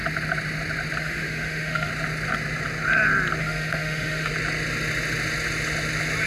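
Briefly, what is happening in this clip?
Fire apparatus engine running steadily at the scene, a constant low hum, with faint voices now and then.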